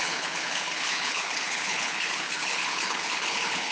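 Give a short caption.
A loud, steady mechanical running noise that starts suddenly and holds even throughout.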